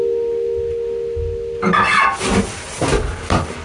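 The final chord of a steel-string acoustic guitar rings on and fades away over the first two seconds. Then come shuffling handling noises and one sharp click about three and a half seconds in.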